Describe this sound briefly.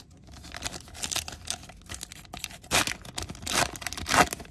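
A MetaZoo Seance booster pack's foil wrapper being torn open and crinkled by hand.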